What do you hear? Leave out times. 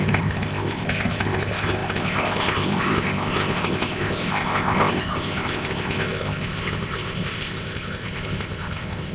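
Diesel poured from a plastic jerrycan through a funnel into the fuel tank of a JCB 3DX backhoe loader: a steady trickling stream.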